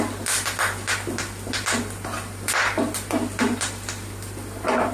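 Tempering of mustard seeds, dried red chillies, shallots and curry leaves frying in coconut oil in a nonstick pan as it is stirred: irregular sharp crackles and clicks, several a second, thinning out near the end.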